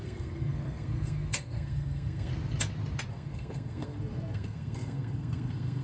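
Steady low rumble of background machinery or traffic, with a handful of sharp metallic clicks of tongs and a spatula on a steel griddle.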